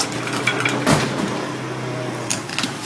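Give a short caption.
Kitchen knife cutting and scraping a lionfish on a cutting board: irregular scrapes and clicks as the blade works through scales, gills and bone.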